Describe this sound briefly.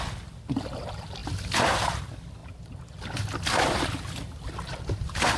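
Water being bailed out of a shallow muddy ditch with a plastic bucket.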